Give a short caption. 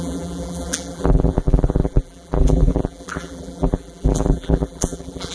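Paper backing being peeled by hand off a vinyl decal: close rustling and crackling.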